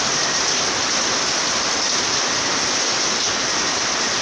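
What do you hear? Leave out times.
Steady rain at night: a dense, even hiss of falling rain, with scattered sharper drops ticking through it.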